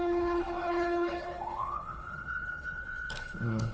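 Emergency vehicle siren wailing: a slow tone that sinks, swings back up about two seconds in and holds. A brief 'mm' from a man's voice comes near the end.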